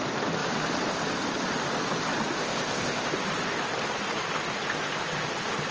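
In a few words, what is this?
water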